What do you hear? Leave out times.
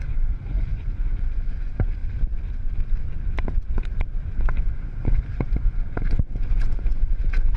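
Mountain bike ridden along a dirt singletrack, heard from a camera on the bike: low wind rumble on the microphone that grows louder as the speed picks up, with frequent sharp clicks and rattles of the bike over bumps.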